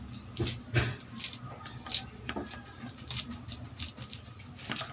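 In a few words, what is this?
rice paddle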